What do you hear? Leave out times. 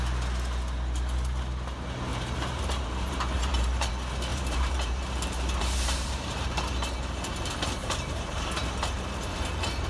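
Matheran Hill Railway narrow-gauge diesel locomotive running past close by, its engine a steady low rumble.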